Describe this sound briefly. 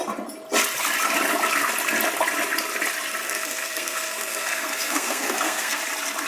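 2002 Crane Plumbing Galaxy toilet flushing.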